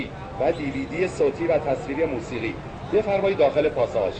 Tehran Province, Tehran, District, Enghelab St, No., Iran - Book sellers on the street